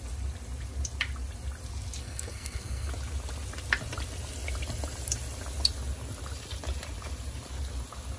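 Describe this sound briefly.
Cornstarch-and-egg coated chicken strips frying in hot oil in a pan: a soft steady bubbling hiss with scattered small pops and crackles. A steady low hum runs underneath.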